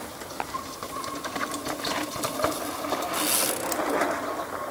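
Mountain bike coasting on a dirt trail: the rear hub's freewheel buzzes steadily, with tyre noise and scattered clicks and rattles from the bike.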